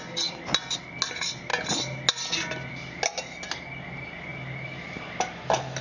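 A steel pan and a wire-mesh strainer clinking against the rim of a stainless steel bowl as syrup is poured and strained into it: a run of light metallic taps, thinning out about halfway, then a few more near the end.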